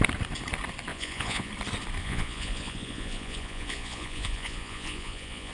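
Steady hiss of a shallow stream running over rocks, with scattered clicks and scrapes of shoes stepping on wet stones, the sharpest right at the start.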